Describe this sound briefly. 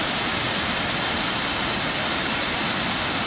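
Floodwater from heavy rain pouring over a stepped weir: a steady rushing of water, with no pauses.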